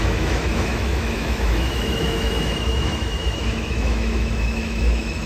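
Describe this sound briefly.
R160 subway train arriving at an underground station platform.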